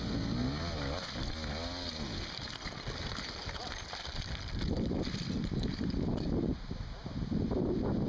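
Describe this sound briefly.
KTM 380 EXC two-stroke dirt bike engine revving in uneven bursts, the throttle blipped on and off as the bike is worked up steep loose rock.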